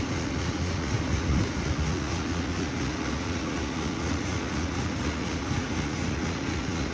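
Mobile crane's diesel engine running steadily while hoisting a tractor.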